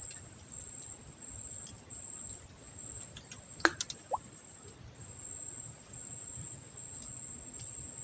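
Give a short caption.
Insects buzzing in a steady, high-pitched drone that comes in repeated pulses.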